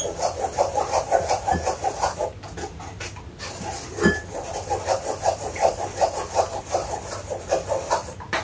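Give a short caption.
Wooden spoon scraping and pressing wet blended potato-and-oat paste through a fine mesh sieve.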